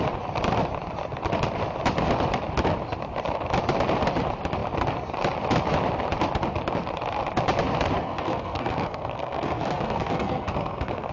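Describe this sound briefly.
Aerial fireworks display: rapid, overlapping bangs and crackle from many shells bursting at once, dense and unbroken throughout.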